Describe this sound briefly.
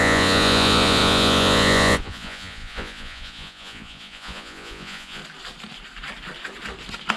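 A pump-up foam sprayer hissing in a few short spray bursts.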